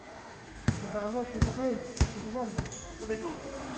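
A basketball bouncing on a concrete court: a few single dribbles about two-thirds of a second apart, with voices talking in the background.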